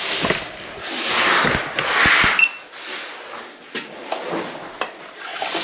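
Polythene dust sheeting being handled and rustled, in a few swells of crinkling noise over the first two and a half seconds, the loudest a little after two seconds in, followed by scattered light knocks and clicks.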